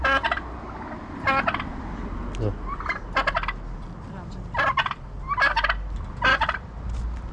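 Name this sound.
poultry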